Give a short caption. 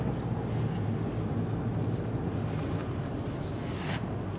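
Steady low engine and road rumble heard from inside a moving car.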